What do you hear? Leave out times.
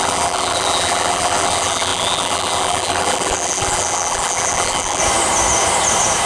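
Outdoor ambience beside a pond.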